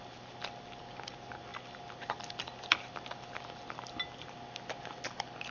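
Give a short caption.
Close-miked small poodle licking and chewing the last scraps from a ceramic bowl: scattered wet clicks and small crunches.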